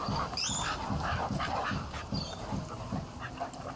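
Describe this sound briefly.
Several dogs play-fighting, with low growling throughout and a few short, high-pitched yips.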